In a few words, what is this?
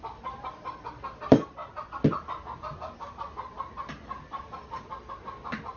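chicken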